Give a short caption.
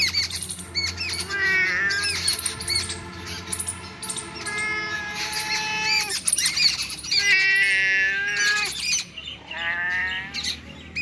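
Many birds chirping and calling throughout.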